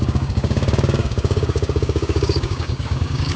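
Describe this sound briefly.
A motor vehicle's engine running steadily with a rapid regular pulse.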